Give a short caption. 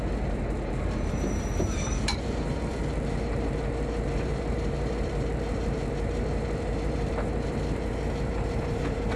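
General Motors EMD diesel engine of a former CIE A class locomotive running, heard inside the cab.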